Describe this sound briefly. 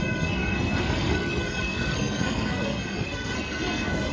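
Union Pacific double-stack intermodal container cars rolling past a grade crossing: a steady loud rumble and rattle of wheels on rail, with a thin steady high-pitched whine above it.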